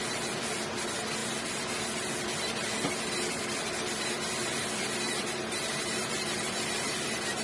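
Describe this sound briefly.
Steady mechanical hum, like a running fan or extractor.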